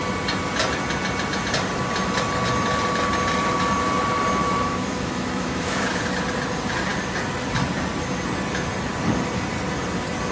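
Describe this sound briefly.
An automatic horizontal baler's hydraulic power unit running with a steady hum made of several held tones.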